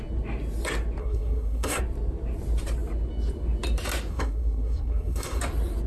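A hand handling a straight human-hair wig on a mannequin head: several brief swishes and rustles of the hair, roughly a second apart, over a low steady rumble.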